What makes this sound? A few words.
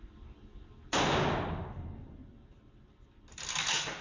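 rifle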